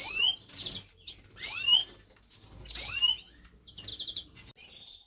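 Small finches in a breeding aviary calling: the same quick falling chirp three times, about every second and a half, with brief fast trills in between.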